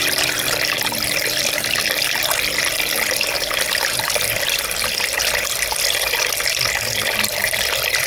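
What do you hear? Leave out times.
Shallow mountain stream running over rocks: a steady, even rush and ripple of water.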